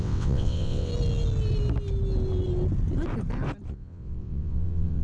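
Car cabin rumble from the engine and tyres as the car drives slowly, with a long, slowly falling tone lasting about two seconds. A few clicks come near the end, and the rumble dips briefly.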